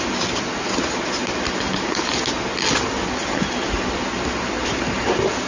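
Pokémon trading cards being handled and set down on a table: a scatter of light clicks and taps, most of them in the second and third seconds.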